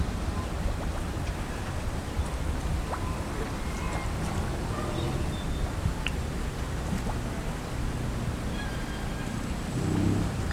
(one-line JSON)
{"title": "Paseo de Isaac Peral, Águilas, Murcia, España - Aguilas Port", "date": "2021-02-27 13:19:00", "description": "A soundscape about the pandemic public expresion of people, we still wearing masks. The sound of the little blops of the water arround the parked boats, is a beautifull sound for being interpreted with flutes.", "latitude": "37.40", "longitude": "-1.58", "altitude": "6", "timezone": "Europe/Madrid"}